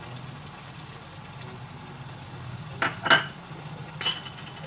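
Minced meat and tomato masala sizzling faintly in a nonstick pan while a cup of yogurt is added, with three sharp clinks of kitchenware against the pan in the second half.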